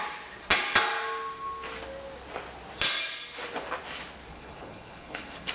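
Sheet-steel moulding flask struck and clanging as a sand mould is knocked out: three sharp metal clangs in the first second, the last ringing on for about a second, another clang about three seconds in, then a few lighter knocks near the end.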